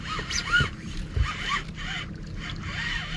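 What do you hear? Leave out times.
Fishing reel winding in line against a hooked fish: a zipping, ratcheting whir with a few light knocks.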